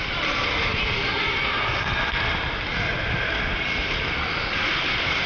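Roller skate wheels rolling on a bare concrete floor, a steady rumble with hall echo, with two sharp clacks a little over one and a half seconds in.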